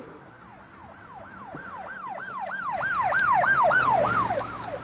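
Emergency vehicle siren in a fast yelp, its pitch sweeping up and down about three to four times a second, growing steadily louder to a peak about four seconds in and then fading.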